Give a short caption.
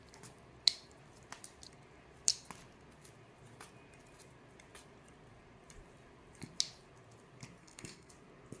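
Scattered light clicks, taps and rustles of kittens batting at a swinging toy on a woven mat.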